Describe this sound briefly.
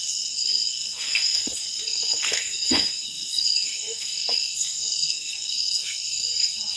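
A chorus of night insects, a steady high trilling, with a few brief soft knocks now and then.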